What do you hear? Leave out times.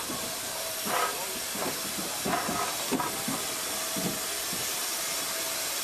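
Southern Railway S15 4-6-0 steam locomotive hissing steam.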